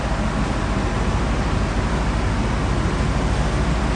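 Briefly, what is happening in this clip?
Seawater rushing and sloshing across a tanker's deck as waves break over it, a loud unbroken wash, with a steady hum underneath.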